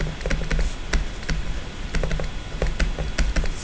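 Plastic stylus tapping and scratching on a tablet's writing surface during handwriting: an irregular run of light clicks, several a second.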